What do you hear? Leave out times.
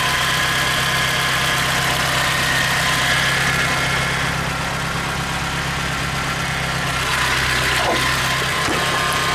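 Nissan FJ20ET turbocharged 2.0-litre inline-four engine of a DR30 Skyline RS Turbo idling steadily.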